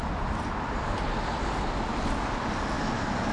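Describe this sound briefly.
City street traffic: cars passing over a steady low rumble.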